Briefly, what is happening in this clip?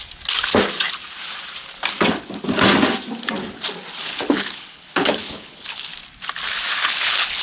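Footsteps crunching through dry eucalyptus leaf litter and twigs, in bursts, with a few sharp cracks.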